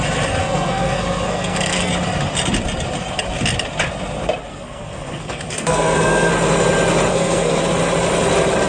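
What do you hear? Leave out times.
Fendt 724 Vario tractor's six-cylinder diesel engine running steadily under load while pulling a four-furrow reversible plough. Its engine note shifts in pitch and level a few times.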